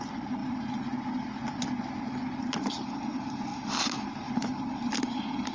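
Steady low hum with a few short clicks and knocks over it, the sharpest about two and a half seconds in.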